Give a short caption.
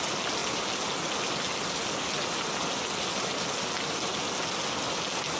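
Steady rain falling on leaves: an even hiss with scattered drop ticks and the odd louder drip.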